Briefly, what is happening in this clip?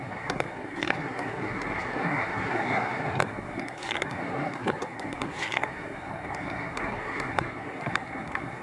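Thundercat inflatable racing boat running fast through swell: outboard motor under a heavy rush of wind and water, with frequent sharp slaps as the hull hits the waves.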